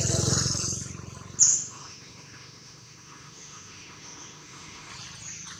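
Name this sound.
ambient noise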